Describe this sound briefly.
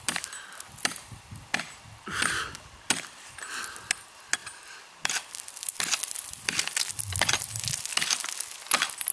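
Hatchet chopping into frozen lake ice.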